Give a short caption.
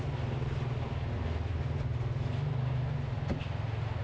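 Steady low rumble of street traffic, with a few faint knocks of a cleaver on the cutting board as a roast duck is cut.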